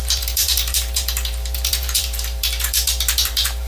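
Computer keyboard typing: an irregular run of key clicks as a line of text is typed, over a steady low electrical hum.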